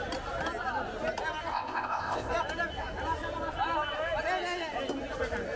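Chatter of several voices talking over one another, with a few faint sharp clicks near the start.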